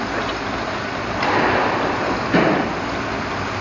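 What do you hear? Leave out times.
Heavy diesel earthmoving machinery running steadily, with metallic clanks and knocks a few times.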